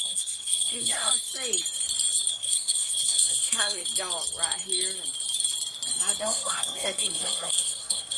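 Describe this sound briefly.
Wind chimes ringing steadily in the breeze, a constant high shimmer of overlapping tones.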